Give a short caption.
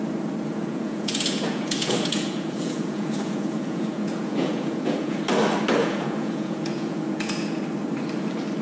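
Hand ratchet wrench clicking in short irregular runs, with light metal tool clinks, as the flywheel housing bolts on a Detroit Diesel 3-53 are tightened and torqued down.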